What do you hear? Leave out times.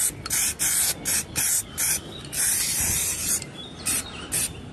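Aerosol spray can of antifouling paint hissing as it sprays a coat onto a boat's saildrive leg.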